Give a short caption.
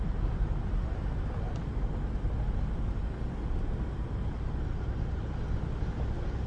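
Car driving slowly: a steady low engine rumble with road noise, holding even throughout.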